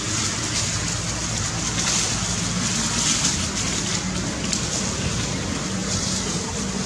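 Steady rumble of wind on the microphone, with faint rustles over it.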